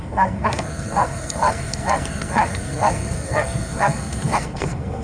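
A waterbird on the lake calling a steady series of short notes, about two a second, stopping near the end, over a low background rumble.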